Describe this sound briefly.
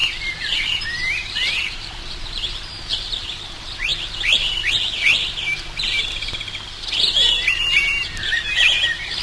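Eurasian coot chicks peeping: many thin, high chirping calls overlapping in bursts.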